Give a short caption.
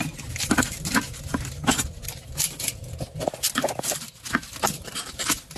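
Cleaver chopping on a round wooden chopping board: scattered sharp knocks at an uneven pace, with soft rustling of garlic skins and herbs being handled between them.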